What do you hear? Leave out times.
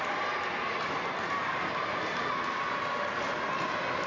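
Scattered voices and shouts of a small crowd in a large gymnasium, over a steady background din.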